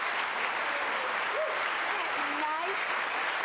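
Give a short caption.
Studio audience applauding steadily and at length.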